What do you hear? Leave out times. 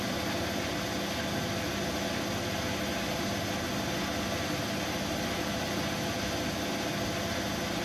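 Siemens Siwamat IQ 716 front-loading washing machine spinning its drum at a steady speed: an even motor hum and drum whir with a few steady tones, not changing in pitch or loudness.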